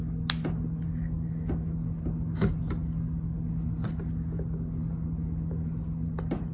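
Wooden rolling pin rolling out a slab of clay on a canvas cloth, with a few light clicks and knocks scattered through, over a steady low hum.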